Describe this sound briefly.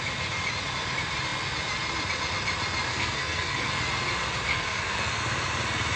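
Remote-control Huina toy excavator driving across dirt on its tracks, a steady motor noise that grows a little louder.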